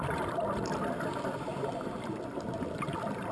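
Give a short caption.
Underwater sound of scuba breathing through a regulator.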